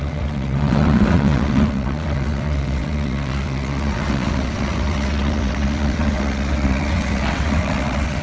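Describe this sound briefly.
Demolition excavators' diesel engines running steadily.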